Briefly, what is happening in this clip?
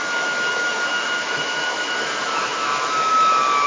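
Alto saxophone holding a long, unbroken high drone of several tones sounding at once, the pitches shifting slightly a few times, over the steady rush of a stream over rocks.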